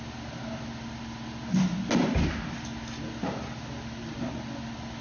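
A softball batting-practice swing: a softer knock, then about half a second later a sharp crack of the bat striking the softball.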